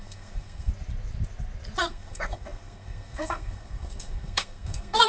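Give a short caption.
A man eating a spoonful of Vegemite.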